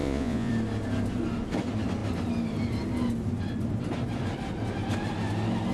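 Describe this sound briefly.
Race car's V8 engine heard from inside the cockpit.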